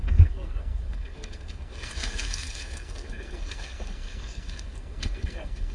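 Lake water splashing as a pit bull wades through the shallows, strongest for a second or so around the middle, over a steady low wind rumble on the action-camera microphone. A couple of sharp knocks sound right at the start.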